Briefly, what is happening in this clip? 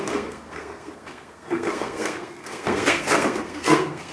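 Irregular scraping, rubbing and knocking as orange PVC drain pipe and fittings are handled and worked, in short uneven bursts.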